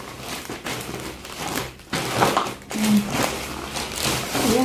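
Plastic courier mailer bag crinkling and rustling in irregular bursts as it is handled and pulled open. Near the end a short hummed voice sound rises and holds.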